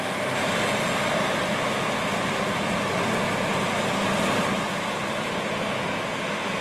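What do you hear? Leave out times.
John Deere 7780 self-propelled forage harvester running under load while chopping corn for silage, its engine and cutterhead making a loud, steady drone, together with a John Deere 8245R tractor pulling the silage wagon alongside. The level steps up and down slightly a few times.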